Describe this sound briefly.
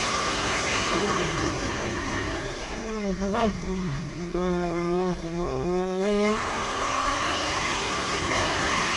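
The BMW engine of a Breda sports-prototype race car, heard from its open cockpit, is driven hard up through the gears.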